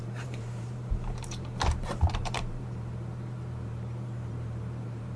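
A short cluster of computer keyboard clicks about one and a half to two and a half seconds in, then only a steady low electrical hum.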